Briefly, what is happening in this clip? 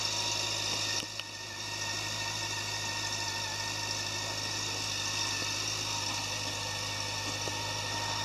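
Honda CB400 Super Bol d'Or's inline four-cylinder engine idling steadily.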